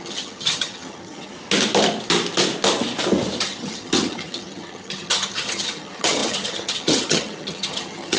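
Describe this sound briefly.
Irregular clicks, taps and knocks of ragdoll kittens playing on a hardwood floor and stairs.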